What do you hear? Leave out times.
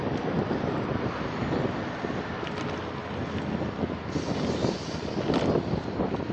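Wind buffeting a phone microphone on a bicycle ridden fast along a highway, a loud, uneven rush of noise.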